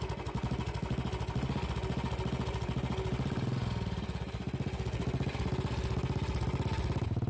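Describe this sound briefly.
A Royal Enfield Bullet 350 (new-generation UCE model).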